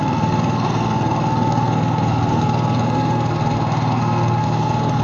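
Tohatsu 4 hp four-stroke outboard, a single-cylinder motor, running steadily and pushing a square-back canoe along, with a steady higher whine above the engine note.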